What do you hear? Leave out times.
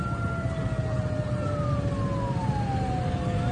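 Several emergency sirens from a passing police convoy sound together. Fast warbling yelps overlap slow wails that rise and fall.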